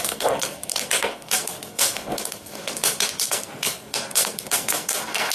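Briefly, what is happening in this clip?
Coal fire burning in a stove, crackling and popping with irregular sharp clicks.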